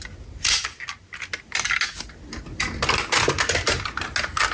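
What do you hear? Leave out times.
Die-cast toy cars being handled.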